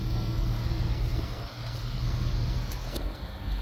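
Steady low rumble of a moving road vehicle: engine hum with road and wind noise. Two faint clicks come about three seconds in.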